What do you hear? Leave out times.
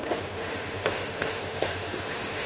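A metal spoon stirring and scraping thick radish halwa in an aluminium kadai, with irregular sharp clicks as it knocks the pan. The mixture sizzles steadily in the pan as it is stirred and cooked down until it turns thick.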